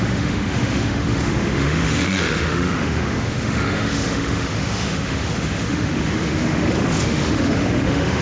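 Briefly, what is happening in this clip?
A field of off-road racing dirt bikes riding past at speed, several at once, their engines overlapping into a continuous sound with no gaps.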